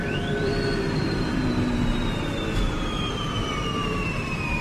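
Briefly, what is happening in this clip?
Engine of a 1998 New Flyer C40LF hydrogen/CNG hybrid bus, a Cummins C Gas Plus modified to burn hydrogen with natural gas, heard from inside the cabin.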